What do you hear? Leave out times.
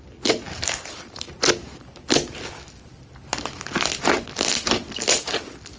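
Glossy bead-studded slime being squeezed, stretched and pressed by hand, giving bursts of sharp crackling clicks and pops in several groups with short quiet pauses between them.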